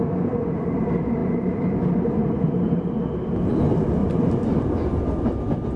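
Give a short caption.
Subway train running, heard from inside the passenger car: a steady rumble of wheels on rail with a low motor hum.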